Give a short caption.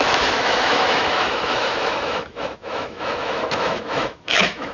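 Cardboard rubbing and scraping as a brown inner cardboard box is slid out of a printed cardboard outer box, with flaps handled and knocked.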